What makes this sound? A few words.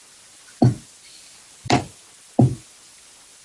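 knock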